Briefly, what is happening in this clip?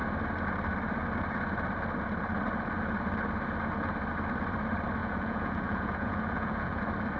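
Polaris Sportsman 570 ATV's single-cylinder engine running steadily.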